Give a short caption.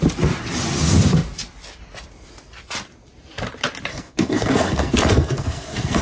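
Cardboard boxes being handled and rummaged through, with scattered knocks and scrapes of cardboard.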